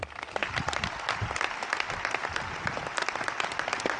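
Crowd applauding, with many separate, irregular hand claps standing out over a steady wash of clapping.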